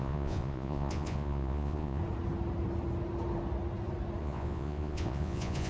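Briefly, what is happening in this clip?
St. Louis MetroLink light rail car running, heard from inside: a steady low rumble of wheels on rail with scattered sharp clicks.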